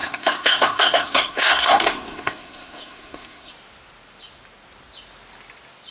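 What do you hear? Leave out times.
Repeated metallic clinks, scrapes and ringing clanks as a BMW E93 front strut, its spring held in a spring compressor, is worked out of the spread strut housing.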